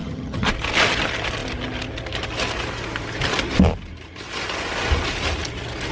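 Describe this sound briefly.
Plastic bubble wrap and packaging crinkling and rustling as a belt is unwrapped.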